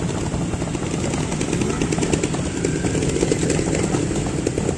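Trials motorcycle engine running at idle, a steady rapid putter that swells a little toward the end.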